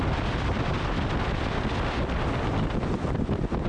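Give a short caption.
Go-kart engine running at racing speed, largely covered by steady wind buffeting on the onboard microphone.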